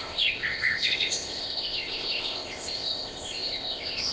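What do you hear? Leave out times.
Small birds chirping and calling in repeated short phrases, over a steady, evenly pulsing high insect trill.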